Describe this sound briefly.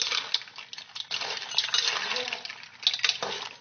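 Metal cooking utensil clinking and scraping against a cooking pan in a quick, irregular series of knocks and scrapes.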